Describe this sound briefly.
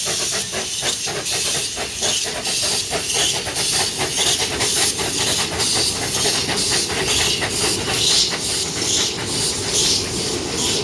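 Two narrow-gauge steam locomotives starting a train.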